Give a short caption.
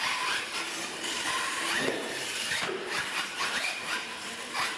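Electric RC monster truck motor whining, its pitch rising and falling over and over as the truck speeds up and slows down, with tyres scrabbling on concrete and a few sharp thumps.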